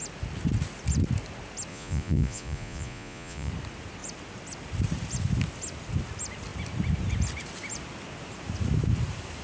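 Rufous-collared sparrow (tico-tico) nestlings begging in the nest: a string of very high, thin peeps, about two or three a second, that stops about seven seconds in. Louder low, uneven rumbling thumps run underneath.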